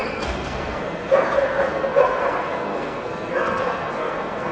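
A dog giving short, high yipping barks several times, over the background chatter of a large hall.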